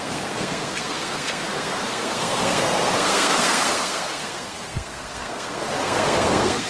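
Small sea waves washing up onto a sandy beach and running back, swelling twice: loudest about three and a half seconds in and again near the end.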